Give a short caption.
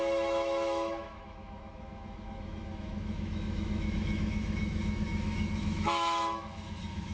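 Air horn of a GE Dash 9-44CW locomotive sounding the grade-crossing signal.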